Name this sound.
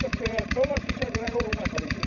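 engine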